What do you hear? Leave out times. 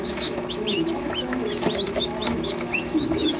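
Newly hatched guinea fowl keets peeping: a constant stream of many short, high chirps over a steady low hum.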